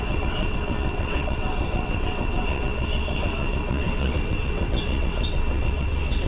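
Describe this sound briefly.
Keifuku Randen tram running along the track, heard from the driver's cab: a steady low rumble with steady high motor tones and scattered clicks from the rails.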